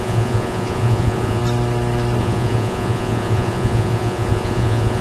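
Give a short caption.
Samsung dishwasher in its fill stage: a faint, steady low hum with a light hiss of water running into the tub.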